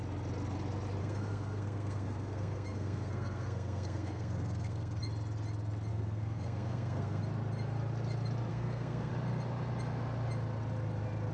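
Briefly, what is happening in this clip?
Steady low drone and rumble of a moving vehicle, running evenly throughout.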